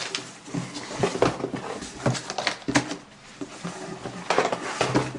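Unboxing handling noise: paper packing rustling, the cardboard box being handled, and irregular knocks and crinkles as plastic clamshell packages are lifted out.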